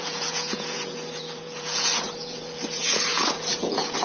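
Sheets of scrapbooking paper rustling and sliding against each other as they are handled and shuffled by hand, with a few small taps; the rustle swells about two seconds in and again near the end.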